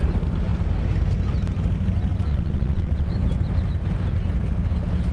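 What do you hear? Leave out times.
Wind buffeting the microphone: a steady low rumble that covers the other sounds.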